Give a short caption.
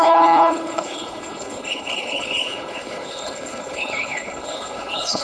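Diesel locomotive horn sounding three blasts.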